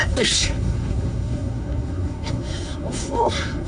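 A woman sneezing hard at the very start, a falling 'aah' into a noisy burst, set off by an allergy to the driver's perfume. After it, a steady low car-cabin rumble with brief soft vocal sounds about three seconds in.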